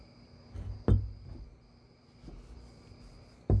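Steady high-pitched insect trilling, like crickets, runs in the background. A sharp knock comes about a second in and a dull thump near the end, made by the glass swing-top beer bottle as it is handled.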